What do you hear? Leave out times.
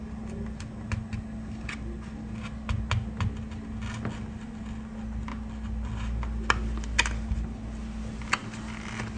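A plastic card being slid along the seam of an HTC A9 smartphone to pry the phone open, giving irregular light clicks and ticks.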